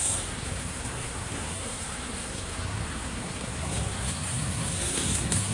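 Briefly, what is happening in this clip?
Open-field ambience.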